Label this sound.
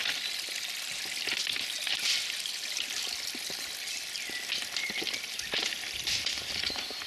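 footsteps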